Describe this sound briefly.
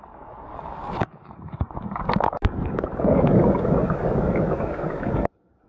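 Muffled gurgling and rushing of stream water picked up by a camera held underwater, with scattered clicks and knocks.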